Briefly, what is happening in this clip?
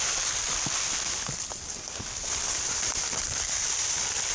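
Crushed malted grain pouring from a bag into hot water in a plastic cooler mash tun while a spoon stirs it in: the doughing-in of an all-grain mash.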